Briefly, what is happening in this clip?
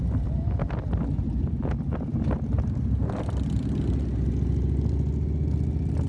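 Motorcycle engine running under way, heard from the seat of the moving bike, with air rushing past. The engine pitch rises and falls a few times with the throttle.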